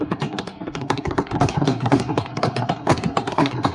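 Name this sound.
tap dancing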